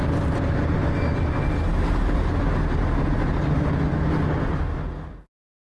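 Steady engine and road rumble inside a moving city bus, fading out about five seconds in.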